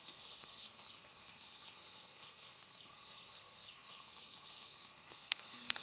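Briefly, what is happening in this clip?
Nestlings of a small wren-type bird cheeping in their nest: a faint, continuous stream of many thin, high, quick chirps.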